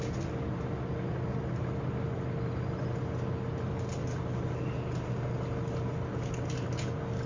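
A steady low mechanical hum with a constant tone, broken by a few faint high clicks or ticks.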